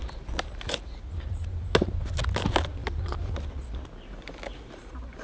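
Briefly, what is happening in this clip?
Fibrous layers and leaf sheaths of a felled coconut palm trunk being torn and pulled apart by hand: irregular crackling, snapping and ripping of stringy palm fibre.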